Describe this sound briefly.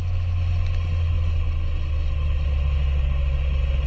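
Motorcycle engine running under way.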